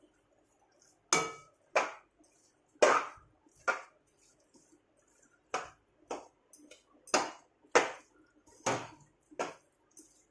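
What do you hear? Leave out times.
Flat metal spatula scraping and clacking against a stainless steel kadai while stirring a crumbly coconut mixture.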